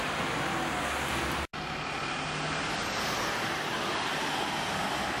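City street traffic: a steady mix of engine and road noise from cars and a bus moving slowly. The sound drops out for an instant less than two seconds in, at an edit cut, then the traffic noise carries on.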